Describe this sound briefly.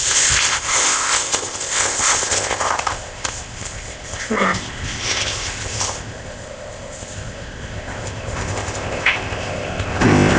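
Straw broom bristles rustling and crackling as an English bulldog puppy bites and tugs at the broom head, with scattered clicks.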